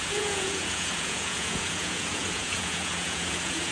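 Dozens of thin water jets spraying from the brick walls of a fountain walkway and falling on the wet paving: a steady hiss of spray.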